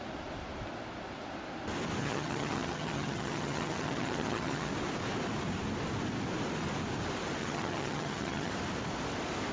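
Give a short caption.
Swollen, fast-flowing muddy river rushing over rapids, a loud, steady noise of water.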